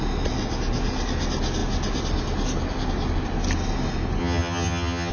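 A Cretacolor Aqua Stic water-soluble oil pastel scratching across paper in quick short hatching strokes, over a faint low hum.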